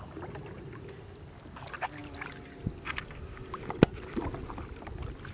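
Kayak paddle strokes: the blades dip and splash in the water at intervals, with a single sharp knock about three and a half seconds in.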